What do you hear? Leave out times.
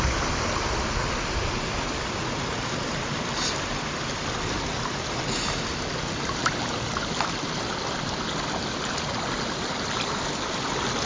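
Stream water running steadily.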